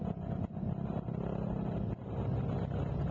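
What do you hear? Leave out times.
Loud, steady road noise with the wavering hum of motor vehicle engines and a low rumble.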